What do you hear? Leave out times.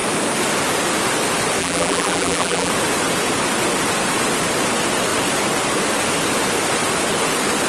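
Steady, loud rushing of a whitewater river through rapids, an even roar that does not change.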